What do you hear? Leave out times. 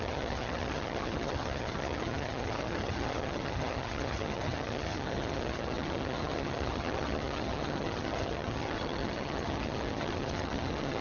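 Heavy rain falling steadily in an even hiss.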